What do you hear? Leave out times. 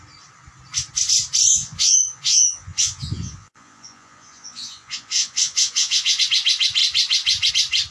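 Cucak jenggot (grey-cheeked bulbul) calling.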